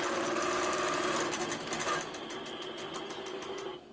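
INNOVA longarm quilting machine under AutoPilot computer control, stitching at a rapid, even rate of needle strokes. It gets quieter and the strokes space out about halfway through, and the stitching stops near the end as the pattern reaches the centre of the block.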